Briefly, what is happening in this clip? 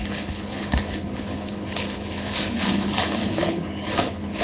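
Plastic cling wrap crinkling as it is stretched and pressed over a plastic container, with irregular knocks and clatter from handling.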